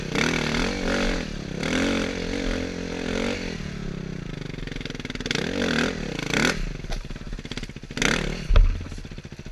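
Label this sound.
dirt bike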